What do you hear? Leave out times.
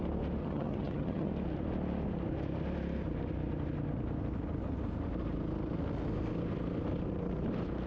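Dirt bike engine running while being ridden, its pitch rising and falling gently with the throttle over a steady low rumble.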